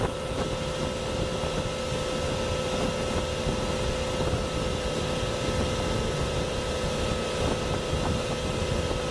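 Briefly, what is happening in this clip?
Motorboat engine running at a steady cruising speed while towing, a constant drone, with wind buffeting the microphone and water rushing in the wake.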